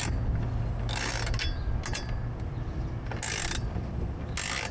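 Ratcheting wrench clicking in about five short bursts as it turns a nut on the side of a steel antenna J-mount bracket.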